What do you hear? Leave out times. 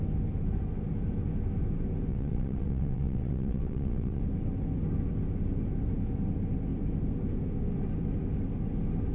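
New Holland CR 5.85 combine harvester heard from inside the cab while harvesting: the engine and threshing machinery run as a steady, unbroken drone with a few faint steady whines over it.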